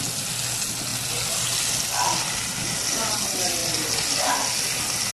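Breaded chicken pieces deep-frying in a pot of hot oil, a steady sizzle.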